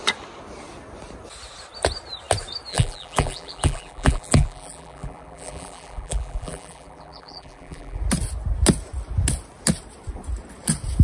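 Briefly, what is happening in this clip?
Grohmann #4 survival knife chopping into wood.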